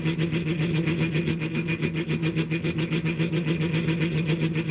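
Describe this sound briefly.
Motor-driven A.D. Vance No. 12 blacksmith's drill press running steadily with a low hum, its bit cutting into steel as it is fed down by hand without the automatic feed.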